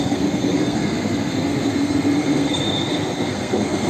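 Indian Railways passenger coaches passing close by, their wheels and bogies giving a steady rolling rumble on the track.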